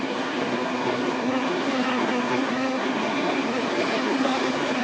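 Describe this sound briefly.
KTT double-deck through train running through a station platform without stopping. It approaches with a few steady high tones and rising noise.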